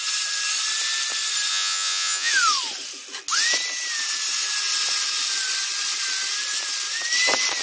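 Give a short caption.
Angle grinder cutting into a metal motorcycle swingarm: the motor starts suddenly with a high steady whine over the hiss of the disc on metal.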